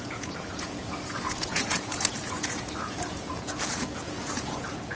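Wire cutters snipping and handling the wires of an LS engine wiring harness: faint rustling of the insulated wires with scattered sharp clicks, a quick cluster about one and a half seconds in and a longer rustle about three and a half seconds in, over a faint steady hum.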